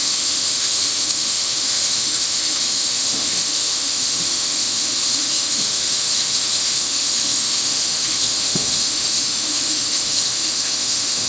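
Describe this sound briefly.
Water from a garden hose spraying steadily onto a metal gas grill and splashing and running off it, a constant rushing hiss.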